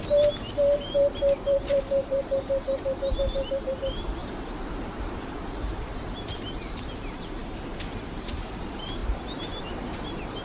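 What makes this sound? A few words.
bird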